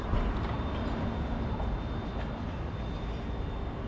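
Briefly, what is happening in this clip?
Steady rumbling road and wind noise from riding a bicycle through city streets, with a few faint short squeaks.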